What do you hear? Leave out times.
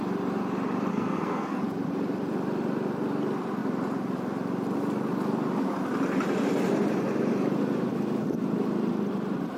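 Motorcycle running at low road speed, a steady engine hum with road noise.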